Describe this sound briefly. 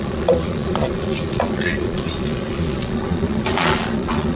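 A pan on the stove with butter melting, a low steady hum beneath.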